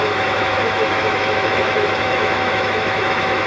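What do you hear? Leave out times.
Myford lathe running, its tool turning down aluminium bar stock: a steady machine hum and cutting noise.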